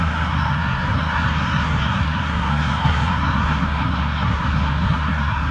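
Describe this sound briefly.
Straight-piped Fendt 927 Vario tractor's six-cylinder engine running steadily under load with a deep drone, together with a Claas Jaguar 950 forage harvester working beside it as it loads chopped grass into the tractor's trailer.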